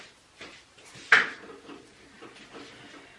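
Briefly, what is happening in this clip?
Silence.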